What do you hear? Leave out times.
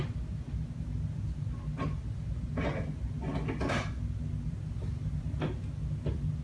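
Scattered clicks, taps and handling noises as a battery wall charger is plugged into a wall outlet.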